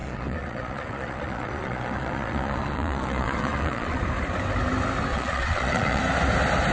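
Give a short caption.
Heavy trucks' diesel engines running as they drive past.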